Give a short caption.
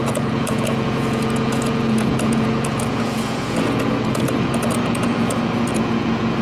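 Truck engine sound.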